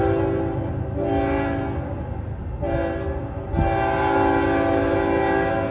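Freight locomotive's air horn sounding a chord in a series of blasts: one already sounding at the start, two short ones, then a longer blast of about two seconds. A steady low rumble runs underneath.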